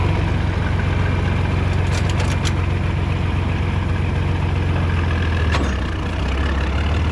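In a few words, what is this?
tractor engine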